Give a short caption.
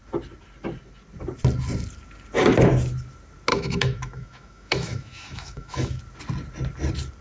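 Intermittent rubbing, scraping and light knocks of old wooden chest boards being handled, with glue being worked into a split in a board with a wooden stick.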